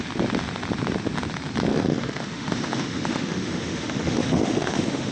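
Storm surf on the Black Sea, big waves breaking and washing up the beach in a steady rushing noise with many small clicks, swelling about one and a half and four and a half seconds in.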